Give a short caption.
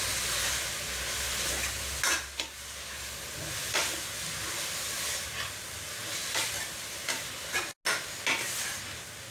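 Vegetables and gundruk frying in hot oil in a metal kadai, stirred with a metal ladle.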